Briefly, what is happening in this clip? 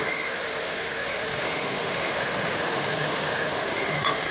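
Handheld electric mixer switched on and running steadily, its beaters whirring through a batter of creamed butter, sugar and egg in a stainless steel bowl.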